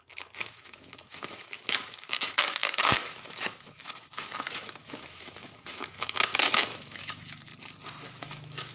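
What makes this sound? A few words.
bubble wrap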